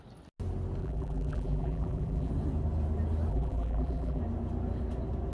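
Steady low drone of a tour bus's engine and road noise heard from inside the cabin while driving, starting abruptly after a brief gap about half a second in.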